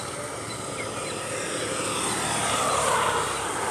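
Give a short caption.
Birds chirping and calling over steady outdoor background noise.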